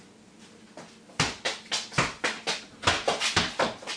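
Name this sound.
footsteps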